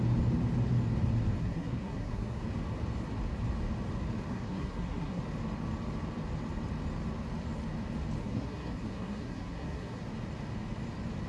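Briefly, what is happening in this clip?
Car driving.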